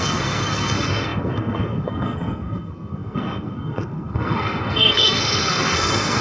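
Roadside traffic noise from slow-moving cars and vans, a steady rushing hum that dips a little in the middle. A brief high-pitched tone sounds about five seconds in.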